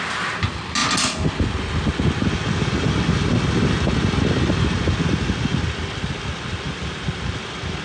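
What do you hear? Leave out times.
Broughton FF3 3 kW electric fan heater switched on with a click.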